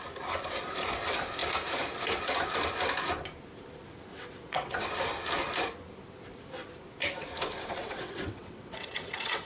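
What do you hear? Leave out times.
Hand brace and auger bit boring through an air-dried pine board: rapid crackling and clicking as the bit cuts the wood.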